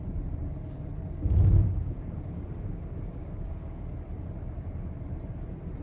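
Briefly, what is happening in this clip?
Steady low rumble of a car driving, heard from inside the cabin.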